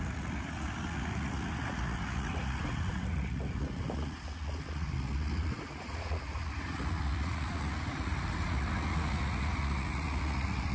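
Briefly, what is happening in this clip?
Piston engines and propellers of light single-engine planes running at low power as they taxi for departure: a steady, loud engine drone whose level dips briefly a few times.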